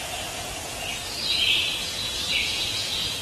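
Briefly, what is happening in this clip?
Small birds chirping faintly and often, many short calls, some dropping in pitch, overlapping one another.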